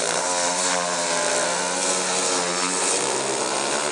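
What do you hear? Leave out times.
Small youth speedway motorcycle engines revving up and down, the pitch rising and falling over and over with more than one engine heard at once, as the bikes lap the track.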